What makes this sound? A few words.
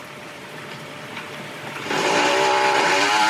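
power tool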